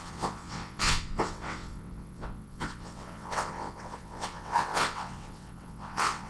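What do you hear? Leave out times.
Irregular light clicks and taps, a dozen or so, of boxes and plastic card cases being handled and set down on a counter.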